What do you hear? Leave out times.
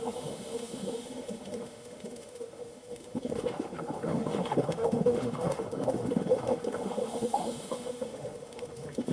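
Scuba diver's regulator exhaust bubbles heard underwater.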